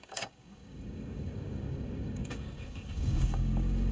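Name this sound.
car engine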